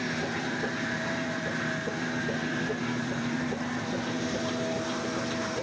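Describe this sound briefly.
Old heavy diesel engine running steadily and driving a belt-driven flour mill grinder, a continuous machine drone with a steady hum.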